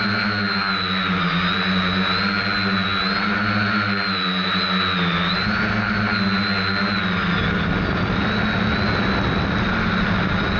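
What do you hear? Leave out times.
SK450KK2 quadcopter's four brushless motors and propellers whirring in flight, heard close from a camera stuck under the frame.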